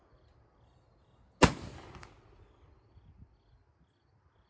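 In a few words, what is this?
rifle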